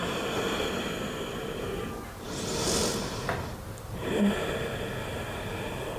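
A woman breathing quietly, with one longer, louder exhale about two and a half seconds in and a small click a little after.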